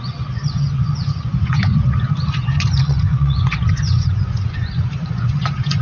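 Short, high, falling bird chirps repeating throughout, over a low steady rumble, with a few sharp clicks.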